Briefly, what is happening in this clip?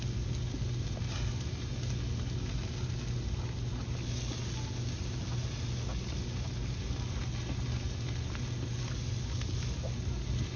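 Meat sizzling on a grill: a steady, soft crackling hiss with a few faint clicks.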